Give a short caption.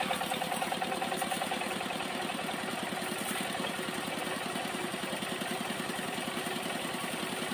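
Band sawmill running steadily, a continuous machine drone with a fast even pulse, as its blade rips a length of coconut wood; a high hiss comes and goes above the drone.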